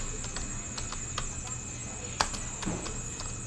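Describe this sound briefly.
Scattered light clicks and taps of small objects handled on a desk, a couple of them sharper, over a steady high-pitched whine and a low hum.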